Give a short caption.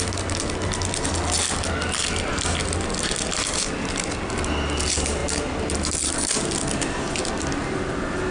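A trading-card pack wrapper being torn open and crinkled by hand.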